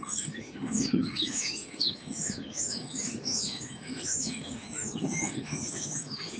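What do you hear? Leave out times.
Many small birds chirping, a dense continuous chatter of short high chirps and trills that overlap one another.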